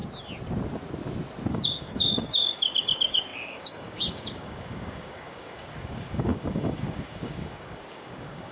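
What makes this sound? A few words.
bird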